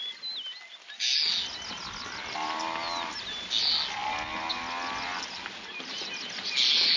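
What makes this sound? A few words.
buffalo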